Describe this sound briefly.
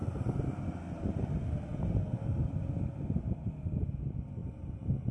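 Mahindra Getaway pickup's engine revving as it is driven hard through loose sand, heard from outside, with heavy wind rumble and buffeting on the microphone.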